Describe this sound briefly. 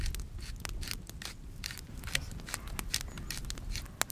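Wood campfire crackling.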